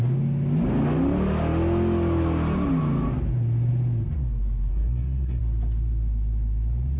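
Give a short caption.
Cammed Chevy 350 Vortec small-block V8 driven on fuel topped up with 93 octane, a test of whether its spark knock (detonation) has gone.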